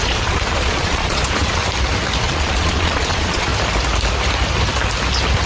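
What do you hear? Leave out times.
Heavy rain falling steadily: an even hiss with many scattered sharp drop ticks and a steady low rumble underneath.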